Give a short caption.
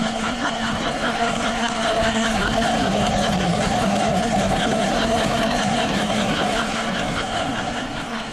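2015 GM 5.3-litre L83 V8 idling low with a slow, even ticking over the engine's steady hum. By its speed, half that of the crankshaft, it is a top-end valvetrain tick, typical of a bad lifter.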